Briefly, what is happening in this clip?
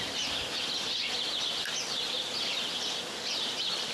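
Small birds chirping repeatedly in the background over a steady outdoor hum.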